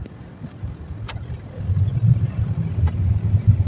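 Low rumble of a moving vehicle heard from inside its cabin, getting clearly louder about two seconds in, with a few light clicks.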